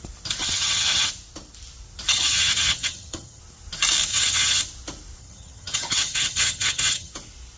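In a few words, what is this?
welder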